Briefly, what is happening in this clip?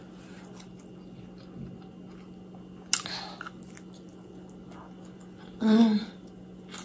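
Close-miked eating of a barbecued pork rib.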